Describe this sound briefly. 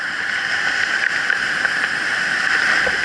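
Swollen whitewater river rushing steadily, heard from a kayak riding through the rapids.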